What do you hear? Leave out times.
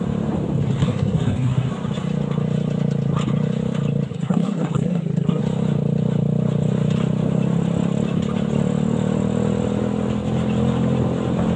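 Suzuki Satria FU 150cc single-cylinder motorcycle engine driving a homemade buggy, running steadily while under way.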